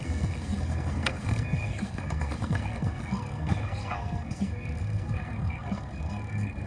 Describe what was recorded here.
Tempelhof, skaters and freestyle cyclists practising, (Sony PCM D50, DPA4060)